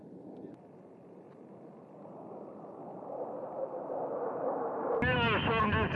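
Jet engine noise from a formation of military jets flying over, growing louder for about five seconds, with a faint tone slowly falling in pitch. About four and a half seconds in it is cut off by a sudden, louder passage with a voice.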